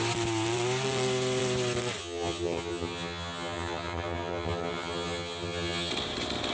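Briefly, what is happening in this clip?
Backpack petrol brush cutter cutting grass, its engine speed rising and falling again and again as it is swung through the grass.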